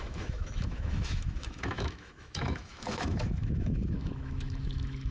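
Several sharp knocks and clatters from gear handled on a small fishing boat. From about four seconds in, an electric trolling motor starts a steady low hum.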